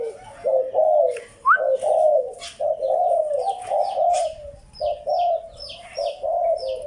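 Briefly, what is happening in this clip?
Spotted dove cooing over and over.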